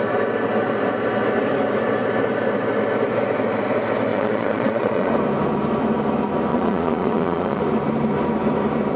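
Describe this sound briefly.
Diamond DA40 single-engine light aircraft's engine and propeller running steadily, heard from inside the cabin during a landing approach to a grass airstrip.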